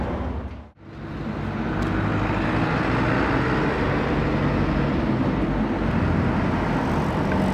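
A loud rush of noise that cuts out abruptly about half a second in, then steady street traffic noise from passing cars.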